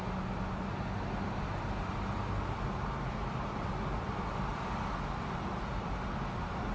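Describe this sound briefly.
Car driving through a road tunnel: steady tyre and engine noise.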